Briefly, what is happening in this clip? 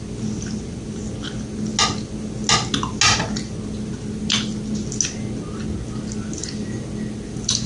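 Metal knife and fork clicking and scraping on a plate as chicken is cut, with soft chewing sounds. The clicks come irregularly, about a dozen in all.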